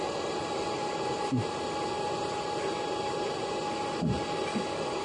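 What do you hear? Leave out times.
Steady hum and hiss of a running machine or fan.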